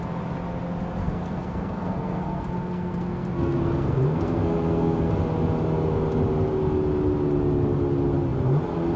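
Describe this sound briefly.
Honda S2000's 2.2-litre four-cylinder engine pulling hard through the gears, heard from inside the cabin.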